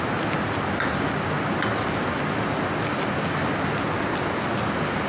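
Metal spoon stirring raw chicken mince in a ceramic bowl, with a soft steady background hiss and three sharp clinks of the spoon against the bowl, about a second in, just under two seconds in, and loudest near the end.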